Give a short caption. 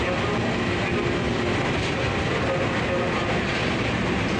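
KAI CC 206 diesel-electric locomotives passing through a station: a steady diesel engine drone with the rumble of wheels on rail.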